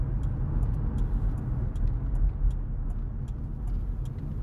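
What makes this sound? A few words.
car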